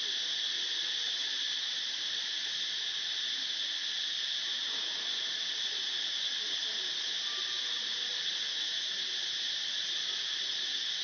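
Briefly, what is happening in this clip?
Steady chorus of insects: a continuous high-pitched drone that holds the same level and pitch throughout.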